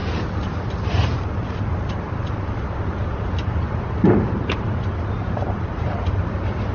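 Small metal clicks and scrapes as a bolt is started by hand into a clutch slave cylinder's mounting ear on a transmission, with one dull knock about four seconds in, over a steady low hum.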